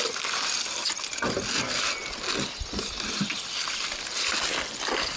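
Unpacking sounds: plastic wrapping rustling and scattered knocks of cardboard and packaging being handled, with a louder rustle about four and a half seconds in.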